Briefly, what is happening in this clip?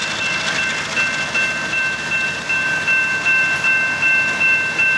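Freight train rolling past a grade crossing.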